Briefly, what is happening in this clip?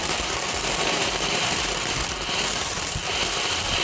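Green Star, a small category 1 ground fountain, burning with a steady hiss of sparks while throwing up small stars.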